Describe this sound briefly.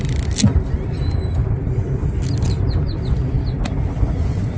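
Wind rumbling on the microphone.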